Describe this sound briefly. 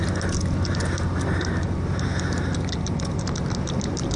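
Quick small clicks and pattering of gloved hands handling a live mackerel to work it off a sabiki rig, over a steady low hum.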